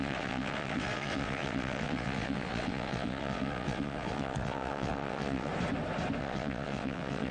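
Football stadium crowd ambience at a low level: a steady hubbub of many voices with many quick, irregular taps running through it.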